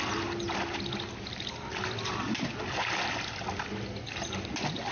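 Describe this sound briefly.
Cast net being hauled out of shallow muddy water: irregular splashing, several sharp slaps as the fish caught in the net thrash, and water pouring and dripping from the mesh as the net is lifted.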